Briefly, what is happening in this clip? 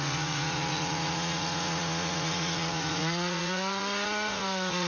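Gas chainsaw running flat out and cutting into a hickory handle blank.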